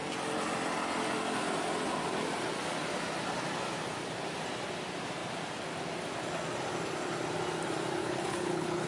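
A motor vehicle engine running nearby, swelling louder twice, about one and a half seconds in and again near the end, as if passing.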